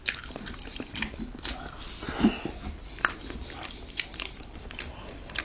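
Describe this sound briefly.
Chewing and mouth sounds of two people eating french fries and cheesy carbonara noodles: many short clicks and crunches.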